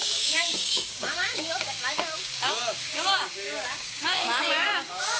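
Several people's voices in casual conversation, with a steady high hiss behind them that grows louder at the start and again near the end.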